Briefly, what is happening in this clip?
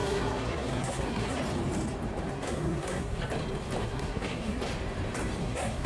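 CSX freight train's open-top hopper cars rolling past close to the track: a loud, steady rumble with scattered clicks as the wheels cross rail joints.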